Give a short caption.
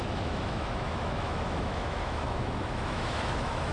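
Motorcycle riding at a steady speed: the engine running and wind rushing over the microphone in a constant roar with no breaks.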